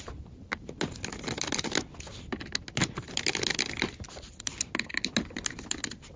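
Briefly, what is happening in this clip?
Precision screwdriver and fingers clicking and scratching on the tiny screws and metal cover plates over a Samsung Galaxy Z Fold 3's hinge, as the plates are unscrewed and lifted off. The clicks and scrapes are short and irregular.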